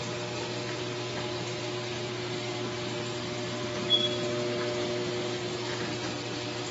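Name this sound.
aquarium pump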